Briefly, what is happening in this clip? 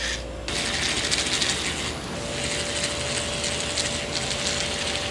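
Motorised toy tarantula crawling, its motor and gears whirring and clicking, in spells broken by several short pauses.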